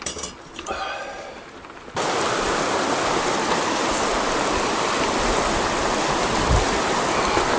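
Fast, shallow river running over rapids: a steady rush of water that starts abruptly about two seconds in. Before it there is a quiet stretch with a couple of brief, faint sounds.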